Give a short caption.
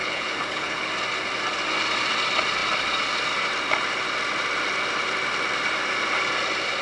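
Potato harvester's hopper and conveyor running steadily, a machine hum with several steady whining tones. A few sharp knocks of potatoes tumbling against the metal.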